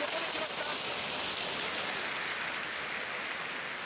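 A large arena crowd applauding a scoring helmet strike in a kendo bout, the applause slowly dying away. The tail of a competitor's drawn-out kiai shout trails off at the very start.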